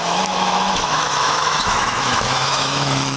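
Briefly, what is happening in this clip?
Rally car engines at full throttle, the engine pitch rising and falling with gear changes and lifts.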